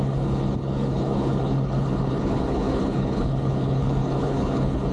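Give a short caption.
Benelli 502C motorcycle's 500 cc parallel-twin engine under way.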